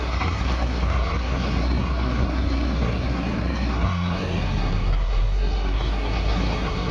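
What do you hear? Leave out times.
Heavy diesel engines of a concrete pump truck and a ready-mix mixer truck running steadily while concrete is pumped.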